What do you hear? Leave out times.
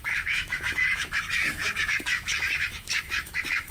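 Ducks quacking in a rapid, continuous chorus.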